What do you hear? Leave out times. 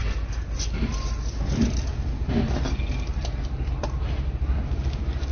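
Small metal parts of a TV being dismantled, clinking and rattling, with scattered clicks.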